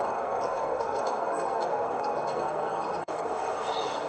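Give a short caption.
Black-capped chickadees calling over a steady background hiss.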